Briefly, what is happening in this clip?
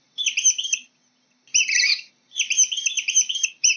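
Mouse squeaking.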